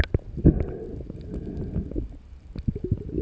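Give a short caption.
Underwater noise heard through a camera housing: irregular low rumbling and gurgling of water moving past in surges, with scattered sharp clicks and knocks.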